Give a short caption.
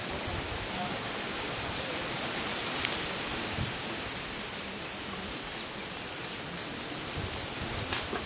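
Steady outdoor background noise, an even hiss, with a few faint clicks.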